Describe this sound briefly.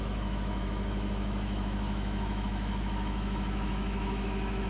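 TSUZUMI TDG 50 kVA silent diesel generator running steadily, its four-cylinder water-cooled 4108D engine heard through the sound-proof canopy.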